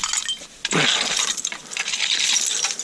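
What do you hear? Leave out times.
Hand digging tool scraping and raking through dump soil packed with broken glass and crockery, giving a run of irregular clinks and gritty scrapes.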